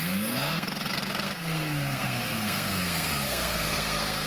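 Modified Suzuki Samurai off-road special's engine revved in two quick rising spurts as it climbs out of a rut, then the revs fall away and it settles to a steady idle near the end.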